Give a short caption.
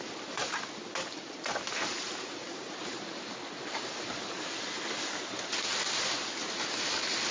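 Rustling of bamboo leaves and dry undergrowth as bamboo stalks are dragged and handled, with sharp knocks of a blade chopping bamboo.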